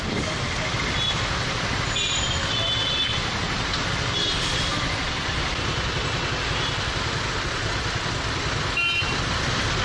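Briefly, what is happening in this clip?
Suzuki Gixxer motorcycle ride heard from a helmet camera: engine and road noise.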